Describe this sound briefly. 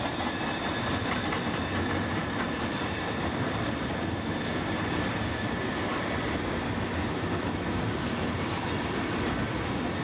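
Freight train tank cars rolling over a steel girder bridge.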